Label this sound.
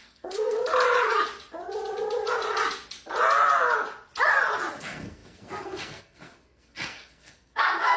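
dog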